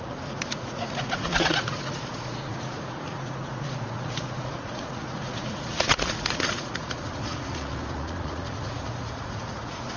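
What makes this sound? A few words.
pigeon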